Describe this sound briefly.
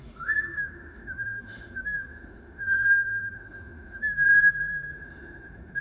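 A person whistling through cupped hands: a run of short notes that each drop in pitch.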